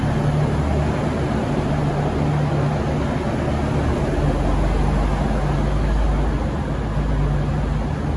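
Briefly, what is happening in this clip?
V/Line VLocity diesel multiple unit (two coupled sets) pulling away from the platform and passing close by. Its underfloor diesel engines drone loudly under power, along with steady wheel and rail noise, the low drone swelling and easing as the cars go by.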